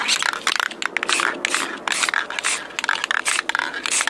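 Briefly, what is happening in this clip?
Aerosol spray-paint can being shaken.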